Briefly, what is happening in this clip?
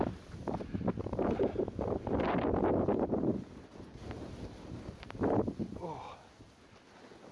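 Skis swishing and scraping through snow on a descent, in a series of turns, with wind buffeting the microphone.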